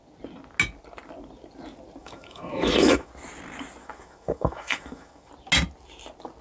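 Close-miked eating of shchi (cabbage soup): a few sharp clicks of a spoon, a short slurp about two and a half seconds in, and soft chewing.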